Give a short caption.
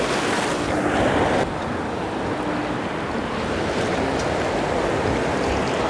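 Shallow surf washing in and out over wet sand at the waterline, with wind buffeting the microphone.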